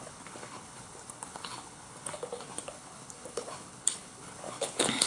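A person drinking water from a plastic bottle: faint swallowing gulps and small mouth and bottle clicks, with a louder brief rush of noise near the end.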